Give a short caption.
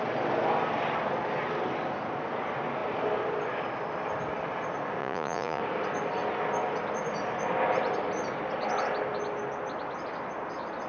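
Helicopter passing overhead.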